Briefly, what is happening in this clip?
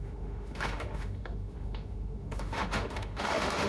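Plastic toys clattering and knocking together as they are rummaged through in a toy basket.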